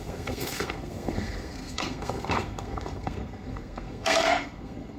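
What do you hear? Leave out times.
A large folded paper track mat is handled and folded, with paper rustling and crinkling and cardboard box handling throughout.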